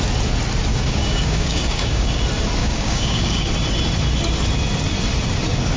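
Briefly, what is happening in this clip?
A steady low rumble and hiss of a street-food stall, with a few light clicks and scrapes of a metal spatula spreading potato masala over dosas on a flat griddle.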